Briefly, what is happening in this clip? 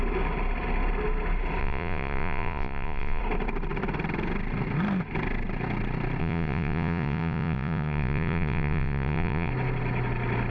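KTM 450 dirt bike's single-cylinder four-stroke engine running under way.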